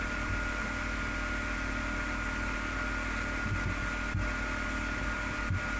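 Steady low electrical hum with a thin high whine over it, and three soft knocks in the last few seconds.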